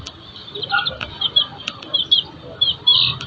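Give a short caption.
Baby chicks peeping in a constant stream of short, high chirps, with a brooding hen's soft low clucks now and then.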